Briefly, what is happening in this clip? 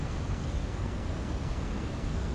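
Mae Klang Waterfall pouring down in heavy flow: a loud, steady rushing of falling water.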